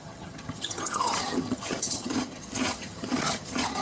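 A person chewing a mouthful of breaded chicken strip. Soft, irregular crunches of the coating start about a second in.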